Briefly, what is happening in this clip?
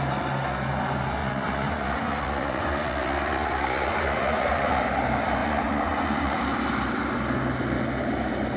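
Amphibious firefighting plane's engines and propellers droning as it flies low over the reservoir, with the pitch sliding slowly as it passes.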